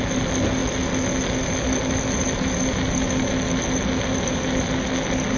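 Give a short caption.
Steady low electrical-sounding hum over a constant hiss, with no distinct event: background room tone.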